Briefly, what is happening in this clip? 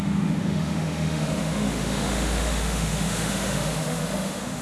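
A motor vehicle passing by.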